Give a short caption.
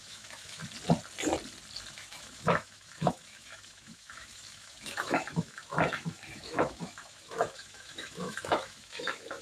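Kitchen knife chopping peeled ginger on a wooden chopping board.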